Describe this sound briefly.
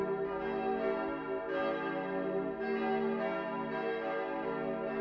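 Full peal of church bells: several swinging bells ringing together, strike after strike overlapping in a continuous clangour, rung to call to Sunday service.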